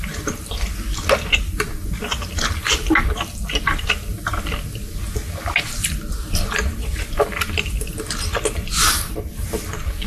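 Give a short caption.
Close-miked chewing and biting of cooked shrimp and imitation shrimp: a dense, irregular run of short mouth clicks and smacks.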